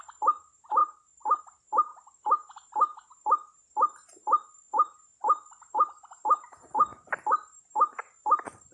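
White-breasted waterhen (ruak-ruak) call: short notes repeated steadily about twice a second. A faint, steady high thin tone runs beneath.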